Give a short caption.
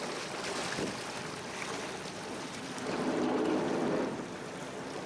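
Wind buffeting the microphone over the steady drone of a tour catamaran's twin turbocharged Detroit Diesel engines and the water along the hull.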